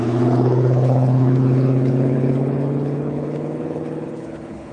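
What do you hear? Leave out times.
2008 Dodge Challenger SRT8's 6.1-litre HEMI V8 exhaust as the car drives past.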